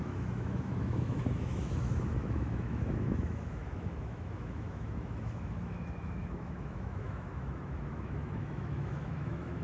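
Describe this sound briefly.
Street traffic, engines running, with wind buffeting the microphone.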